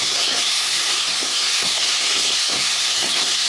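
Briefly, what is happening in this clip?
Onions, ginger-garlic paste and ground spices frying in oil in a pan with a steady sizzle, while a spoon stirs and scrapes the pan in many small clicks. This is the masala being lightly fried (bhuna) for a chicken stuffing.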